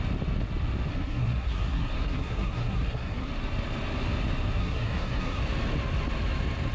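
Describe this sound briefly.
RC4WD Desert Runner 1/10 scale truck's electric motor and drivetrain whining, rising and falling in pitch as the throttle changes, over a steady low rumble.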